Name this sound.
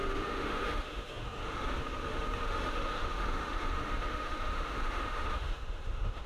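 motorcycle engine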